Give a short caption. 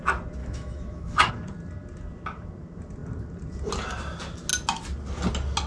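Scattered light metallic clinks and taps of tools and parts being handled in a workshop.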